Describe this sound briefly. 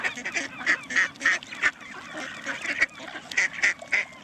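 A flock of ducks quacking busily and continuously as they crowd in to be fed.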